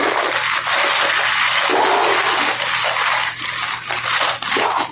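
Paper coffee filter crinkling and rustling as it is pushed and worked inside a cloth mask, a steady run of small crackles.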